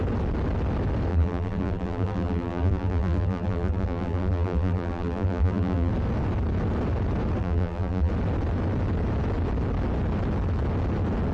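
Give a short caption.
Steady drone of a Zenith CH701 light aircraft in flight, heard from inside the cabin: engine and propeller noise mixed with airflow. It is loud and unchanging, with most of its weight in a deep low rumble.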